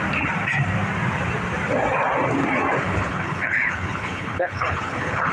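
Busy street-side ambience: a steady wash of traffic noise with a low hum, and indistinct voices of people talking nearby.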